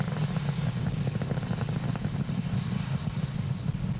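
Falcon 9 first stage's nine Merlin 1D engines firing during ascent: a steady low rumble thick with crackle.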